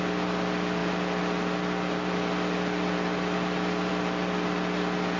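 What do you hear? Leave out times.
Steady electrical mains hum in the recording's sound system, a low hum of several steady tones over faint hiss, unchanging throughout.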